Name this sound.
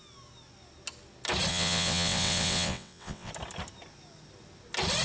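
outboard motor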